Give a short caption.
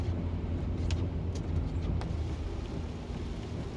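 Inside a car driving on a wet road in rain.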